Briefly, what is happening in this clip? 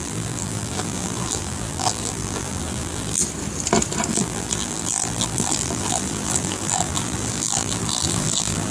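Close-miked eating sounds: a person biting and chewing with crisp crunches of fried tilapia.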